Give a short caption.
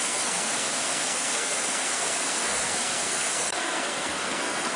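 River water rushing steadily over a shallow, rocky riffle.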